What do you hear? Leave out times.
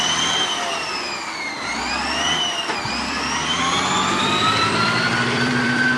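British CVR(T)-type tracked armoured personnel carrier driving down the ramps of a low-loader trailer.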